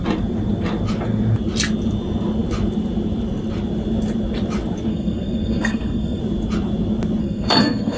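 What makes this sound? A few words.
kitchen tap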